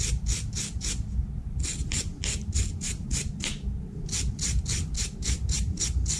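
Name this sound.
brush scrubbing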